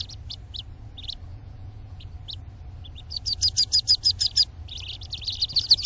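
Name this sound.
duckling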